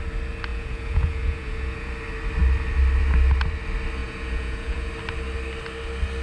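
Twin Yamaha Enduro 75 two-stroke outboard motors running at speed, a steady hum over a low rumble.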